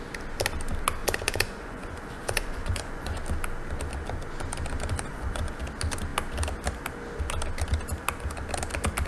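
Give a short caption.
Continuous fast typing on a Keychron K3 low-profile mechanical keyboard with hand-lubed brown tactile switches: a quiet patter of keystrokes, each with a low bump picked up through the desk.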